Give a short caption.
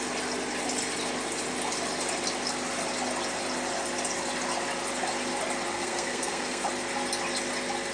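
Aquarium water bubbling and trickling, with a constant fizz of small air bubbles breaking, over a steady hum.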